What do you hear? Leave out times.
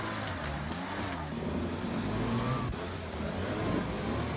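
UAZ-469 off-roader's engine running under load, its note rising and falling with the throttle as it crawls through forest undergrowth.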